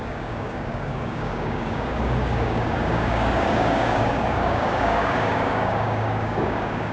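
Steady low rumble and hiss of background noise that swells and fades in the middle, with a few short clicks near the end.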